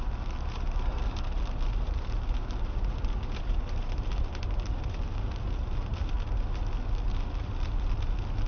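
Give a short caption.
Cabin road noise of a 2010 Toyota Camry at highway speed in rain: a steady low rumble and hiss of tyres on wet pavement, with many small raindrop ticks on the windshield.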